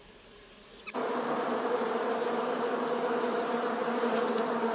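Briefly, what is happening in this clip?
Bees buzzing.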